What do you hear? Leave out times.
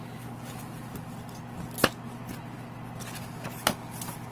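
Hard plastic robot-kit parts being handled, giving a few sharp clicks.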